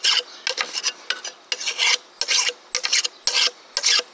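Flat steel file rasping across the back edge of a cultivating hoe's steel blade in short, quick strokes, a few a second: the hoe is being sharpened by hand.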